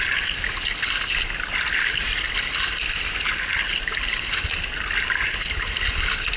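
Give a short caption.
Kayak paddle strokes and water splashing and gurgling around the hull as the boat is paddled down a shallow, foamy stretch of river, with a low rumble of wind on the microphone.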